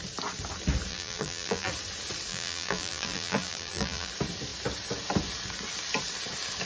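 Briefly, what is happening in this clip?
Sliced chorizo sizzling in hot oil in a stainless steel skillet, with a wooden spoon clicking and scraping against the pan as it is stirred.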